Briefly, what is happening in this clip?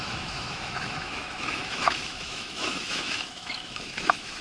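A snowboard running fast down a snow piste.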